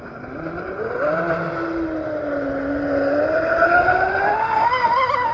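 Traxxas M41 Widebody RC catamaran's brushless electric motor whining as the boat accelerates, its pitch climbing steadily and growing louder, then wavering near the end at full speed.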